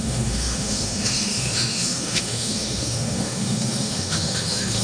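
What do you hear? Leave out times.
Steady hiss of a dosa cooking on a hot iron tawa over a gas burner, with a low steady hum underneath and a few faint ticks.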